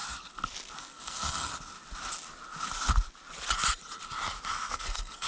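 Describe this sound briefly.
Footsteps crunching and rustling through a deep layer of dry fallen leaves at a steady walking pace, each step a crackling crunch with a soft thud.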